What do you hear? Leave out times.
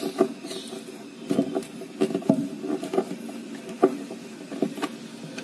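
Hand-driving screws into a Blum Aventos lift-up mechanism on a cabinet side panel with a screwdriver: irregular clicks, knocks and scraping of metal fitting and tool against the board, over a steady low hum.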